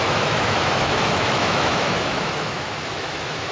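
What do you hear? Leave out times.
Steady rushing noise of a river breaking up in spring, with broken ice floes and meltwater moving downstream.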